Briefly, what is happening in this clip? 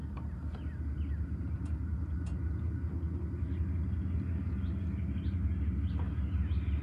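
Diesel locomotives of an approaching train rumbling low in the distance, slowly growing louder.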